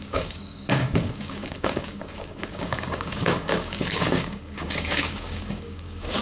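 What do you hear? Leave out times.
Cardboard shipping box being cut and torn open: irregular scrapes, crinkles and tearing of packing tape and cardboard flaps, with a few sharp knocks, over a steady low hum.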